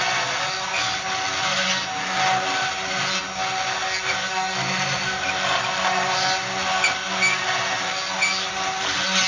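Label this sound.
CNC router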